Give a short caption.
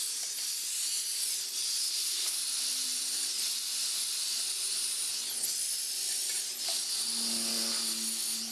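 Compressed-air blow gun blasting dirt off a small tractor engine.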